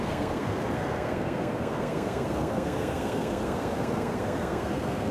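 Ocean surf breaking and washing steadily onto the beach, with wind buffeting the microphone.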